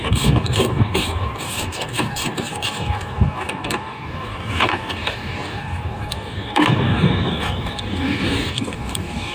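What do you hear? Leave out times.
Hand socket ratchet clicking in quick runs as a bolt on a Mahindra Bolero's air filter housing is turned.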